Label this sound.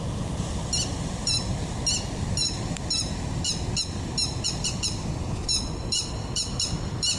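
animal calls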